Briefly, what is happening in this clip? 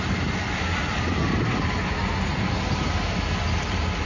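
Diesel locomotive engine idling with a steady low rumble.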